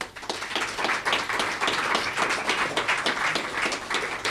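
Small audience applauding, the clapping breaking out just after the start and going on steadily.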